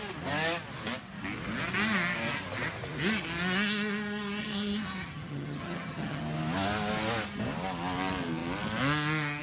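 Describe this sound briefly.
Motocross dirt bikes racing past one after another, their engines revving up and falling back again and again as riders work the throttle through the turn.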